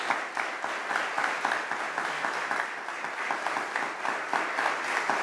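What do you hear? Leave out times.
Congregation applauding.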